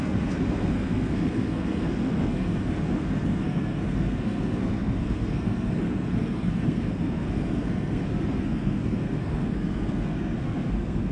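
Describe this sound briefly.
Boeing 737-700's CFM56-7B jet engines at takeoff thrust, heard from inside the cabin over the wing, with a steady low rumble of the wheels on the runway during the takeoff roll.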